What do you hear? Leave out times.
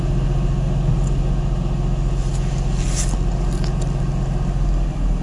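Mercedes SLK 350 (R171) 3.5-litre V6 idling steadily just under 1,000 rpm, heard from inside the cabin. It runs smoothly with the misfire cured by a replacement ignition coil.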